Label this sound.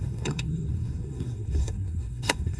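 air rifle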